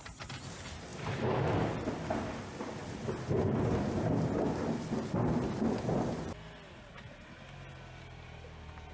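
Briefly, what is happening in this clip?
A thunderstorm with rain: several loud claps and rumbles of thunder.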